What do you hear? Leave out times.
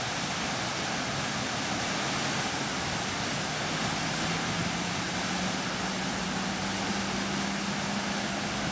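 Whitewater of a river standing wave rushing steadily, a loud even roar of churning water.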